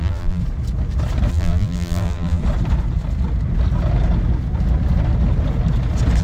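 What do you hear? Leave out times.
Steady low rumble and jostling of an electric Tesla Cybertruck driving fast over a bumpy dirt track, heard from inside the cab, with scattered knocks.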